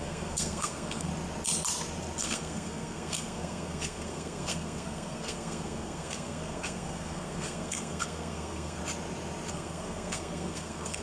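Close-up crunchy chewing of raw cucumber: two sharp crunching bites about one and a half seconds in, then scattered smaller crunches as it is chewed. A steady low hum runs underneath.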